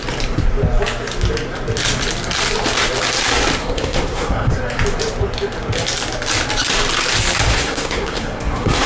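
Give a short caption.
Foil wrappers of Panini Donruss basketball card packs crinkling and tearing as they are ripped open by hand, in irregular bursts, with the cards handled and stacked between.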